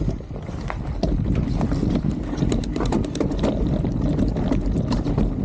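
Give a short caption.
Mountain bike rolling off down a dirt trail.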